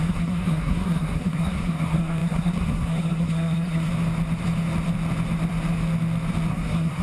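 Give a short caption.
Twin Mercury outboard engines on a racing catamaran running flat out with a steady drone.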